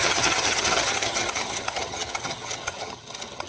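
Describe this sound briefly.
Bachmann HO-scale electric model train running on its track: a steady whirring rattle with fast clicking from the wheels.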